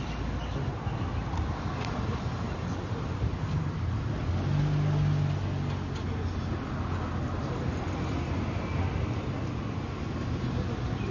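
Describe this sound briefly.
Street traffic noise.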